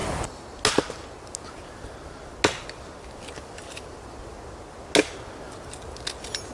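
The campfire's crackling hiss cuts off just after the start. Then come three sharp, separate chopping strikes of a hatchet into wood on a stump chopping block, about two seconds apart, with a few faint snaps and clicks between them.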